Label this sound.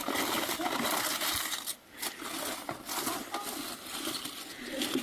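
footsteps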